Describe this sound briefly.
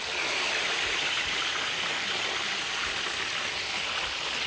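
Marinated chicken tails deep-frying in hot oil.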